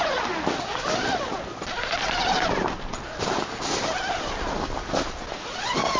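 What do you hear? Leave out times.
Birds calling in a run of short notes that rise and fall in pitch, over footsteps on gravel and a few sharp clicks.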